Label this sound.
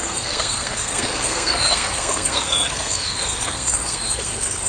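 birds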